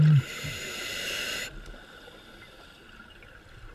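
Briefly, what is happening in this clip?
Scuba diver breathing through a regulator underwater.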